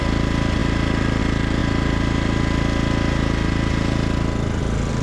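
Small portable generator engine running steadily, heard close up at its muffler outlet, with a second generator running alongside. This unit has the louder muffler of the two.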